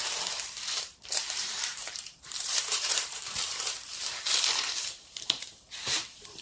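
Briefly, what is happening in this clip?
Clear plastic protective film crinkling and rustling as it is laid back over a diamond painting canvas and smoothed flat by hand. It comes in irregular bursts.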